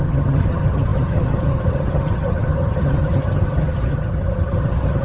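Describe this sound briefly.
Volvo semi-truck's diesel engine and tyres running at a steady cruise: a continuous low drone with a faint constant whine above it.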